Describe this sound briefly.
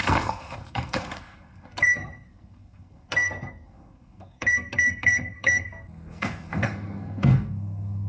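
Samsung microwave oven: a few knocks.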